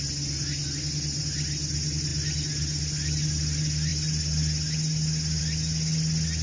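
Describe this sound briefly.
A chorus of summer cicadas making a dense, steady, high-pitched drone.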